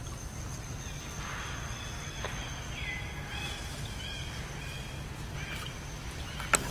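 Outdoor ambience: a steady low rumble under a thin high steady tone, with faint high-pitched animal chirps in the middle and a sharp click near the end.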